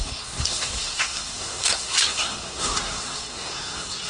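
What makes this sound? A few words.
vulture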